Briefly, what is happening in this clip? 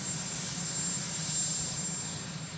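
Marine One, a Sikorsky VH-3 Sea King helicopter, running on the ground: its turbine engines give a steady high whine over a rushing roar.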